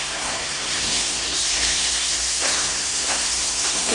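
Steady hiss in a kitchen by the stove, with two faint soft knocks about two and a half and four seconds in.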